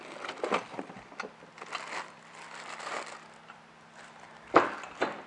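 Cardboard box and plastic parts bags rustling and crinkling as parts are lifted out of the packaging, with a few sharper knocks near the end as hardware is handled.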